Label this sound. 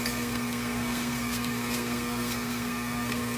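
sharpening jig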